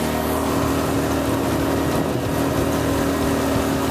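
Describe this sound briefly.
Suzuki tiller outboard motor running steadily at speed, pushing a small boat, over an even hiss of rushing wake and wind.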